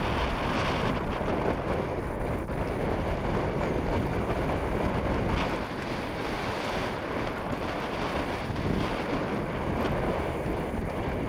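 Wind buffeting the microphone: a loud, steady, rumbling noise that rises and falls over the open sea.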